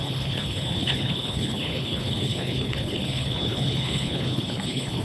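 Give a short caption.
Outdoor ambience: a steady high insect drone over a low, steady hum, with a few faint short ticks.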